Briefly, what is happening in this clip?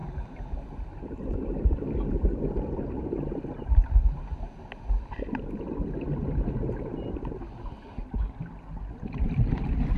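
Scuba diver breathing through a regulator underwater.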